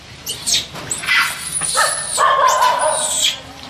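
Baby macaque screaming for its mother: a series of shrill, high-pitched distress screams, with a longer, lower wavering cry about halfway through.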